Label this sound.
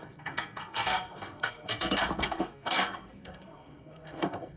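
metal parts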